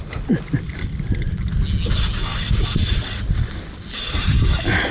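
Spinning reel being cranked, its gears whirring in two spells about two seconds and four seconds in, with a few light knocks in between.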